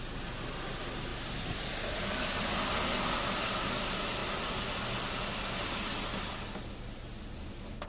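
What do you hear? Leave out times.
D&S IQ soft-touch car wash spraying and brushing a car, heard from inside the car: a loud hiss of water and brushes on the glass and body over a steady low hum.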